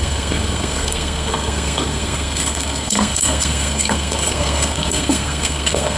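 A few small clicks and taps of wooden chopsticks being picked up and handled over a wooden board of sushi rolls, the sharpest about three seconds in, over a quiet room with a steady low hum.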